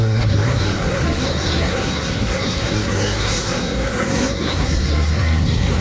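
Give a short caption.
Mandaçaia stingless bees buzzing in flight close by.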